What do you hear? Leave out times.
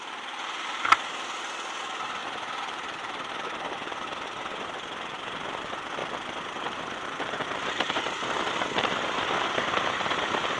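A go-kart's Honda engine running as the kart pulls out of the pits and drives onto the track, heard with rattle and wind noise on the onboard camera.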